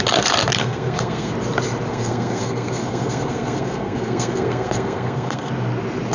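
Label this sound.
foil wrapper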